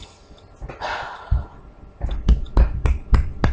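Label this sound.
sigh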